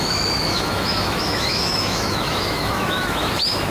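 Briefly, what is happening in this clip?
Small birds chirping and calling.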